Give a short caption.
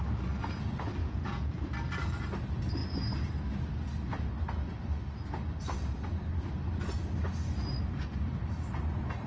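Freight cars rolling past at speed: steel wheels on rail.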